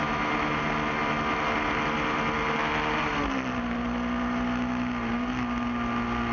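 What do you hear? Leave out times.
Honda ATV engine running under way, loud and close.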